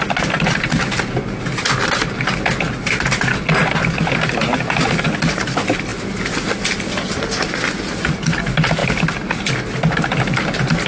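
Typing on a computer keyboard: a quick, uneven run of keystroke clicks.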